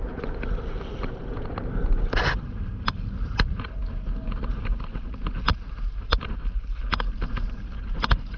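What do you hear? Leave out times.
Wind buffeting and water rushing against a camera riding low on a stand-up paddleboard at sea.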